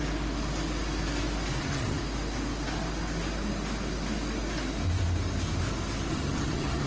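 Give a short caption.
A long metal paddle stirring grated carrots in a large steel karahi: scattered scrapes and knocks of the paddle against the pan over a steady low rumble.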